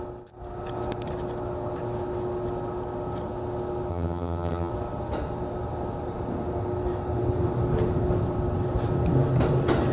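JR East E233 series electric train running on the track, heard from the cab: a steady rumble with a constant hum. The sound drops out briefly about half a second in, then returns and grows louder toward the end.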